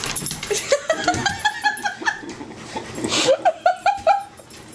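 A person laughing in two runs of short, quick pulses, about a second in and again near the end.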